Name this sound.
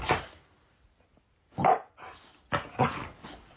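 dog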